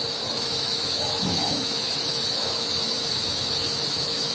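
A steady, high-pitched background drone, with a faint low murmur about one and a half seconds in.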